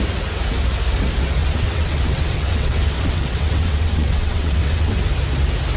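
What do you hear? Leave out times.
Heavy rain drumming on a car's roof and windscreen, heard from inside the cabin: a loud, steady hiss with a deep rumble underneath.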